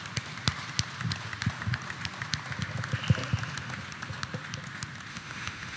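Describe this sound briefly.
Light, scattered applause.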